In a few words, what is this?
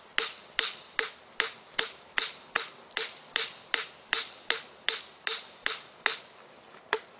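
hammer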